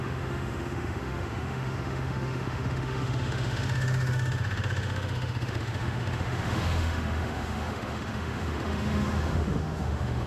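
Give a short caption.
Heavy truck's diesel engine running steadily.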